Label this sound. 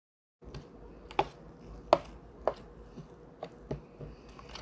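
spoon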